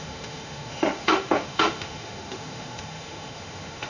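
A flat spatula knocks and presses a chapati against a non-stick tawa: four quick knocks about half a second in and one light tick near the end, over a faint steady sizzle of the oiled pan.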